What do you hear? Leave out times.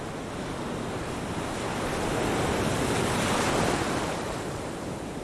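Ocean surf: a steady rush of breaking waves and foam that swells and ebbs several times as each wave breaks.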